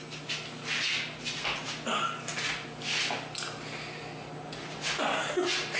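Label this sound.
laughter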